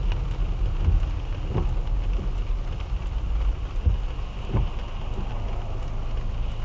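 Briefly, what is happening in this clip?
Rain pattering on a car's roof and windshield, heard from inside the cabin, with scattered sharp drop ticks over a steady low rumble from the car creeping along in traffic.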